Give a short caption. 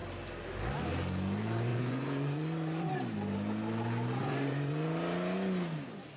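Jeep Cherokee engine revving under load while climbing a rock ledge, in three rising bursts that drop back to a low idle between them.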